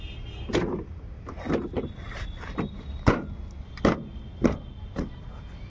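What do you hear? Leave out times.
Irregular knocks and clicks of a hard plastic car headlight housing as it is handled and pushed into its mounting in the front end, about a dozen in all.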